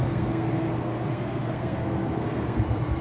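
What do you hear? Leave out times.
Steady rumble and hum of a stationary train's running machinery, with one mid-pitched tone held throughout.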